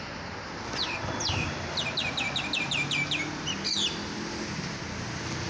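A songbird singing: a run of quick, repeated downward-slurred chirps, about five a second, from about a second in until about four seconds, over a faint low steady hum.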